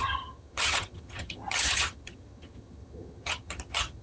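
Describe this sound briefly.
Twisty puzzle being turned and handled by hand: scattered sharp plastic clacks and clicks, coming in short irregular clusters with gaps between them.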